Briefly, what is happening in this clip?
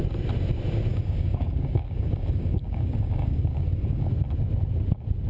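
Piper Seneca II twin-engine piston aircraft heard from inside the cockpit while landing: a steady drone of both engines and propellers.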